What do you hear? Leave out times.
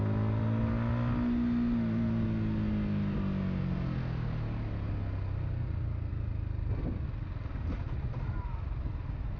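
Car engine running on the move.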